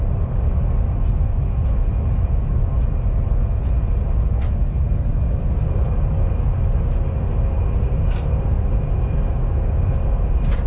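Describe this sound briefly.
Steady low rumble and hum inside a KTX high-speed train carriage running at speed, with a faint steady whine over it and a few small clicks and rattles.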